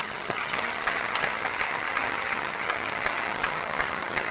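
Audience applauding steadily, with a few sharper individual claps standing out.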